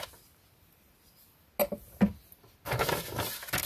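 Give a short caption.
Cellophane wrap and tape being peeled and crinkled off a plastic card top loader: irregular bursts of crackling and tearing.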